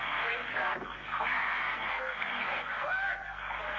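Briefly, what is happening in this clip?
Police two-way radio recording: a badly wounded officer's voice calling for help, strained and unintelligible, over a narrow, hissy radio channel.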